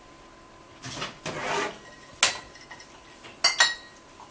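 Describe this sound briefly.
Glass beer bottles clinking and knocking as they are handled.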